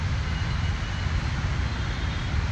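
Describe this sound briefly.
Steady low rumble of distant city traffic.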